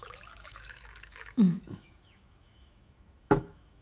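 Orange drink poured from a plastic bottle into a glass, a trickling pour over the first second and a half. Then comes a short low sound, and a single sharp knock near the end.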